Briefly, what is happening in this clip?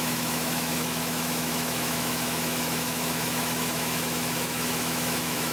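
Four-cylinder light-aircraft piston engine and propeller droning steadily in flight, heard inside the cockpit.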